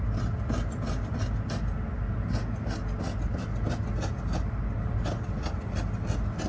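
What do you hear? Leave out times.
Scissors cutting through fabric along a curved sleeve line.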